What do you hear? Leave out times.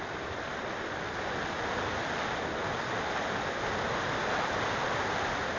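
Wind rushing over the microphone of a small onboard camera on an unpowered Mijet slope-soaring glider in flight: a steady airflow hiss that fades down a little way in.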